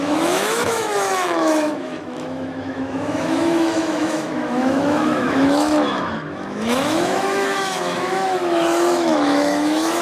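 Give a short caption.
C7 Corvette's V8 revving up and down again and again as the car spins donuts, its rear tires squealing.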